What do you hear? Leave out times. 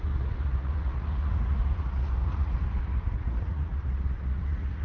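Steady rolling noise of a road bike riding along an asphalt path.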